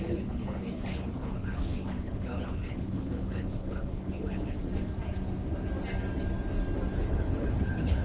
neoscenes: train to Regent Station